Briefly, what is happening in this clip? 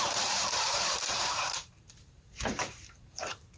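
DeWalt cordless drill running a diamond bit into a glass chandelier arm, grinding the glass.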